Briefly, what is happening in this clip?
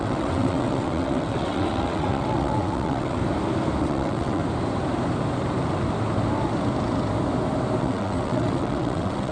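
Steady rumble of a fishing boat's engine running, mixed with the wash of choppy water.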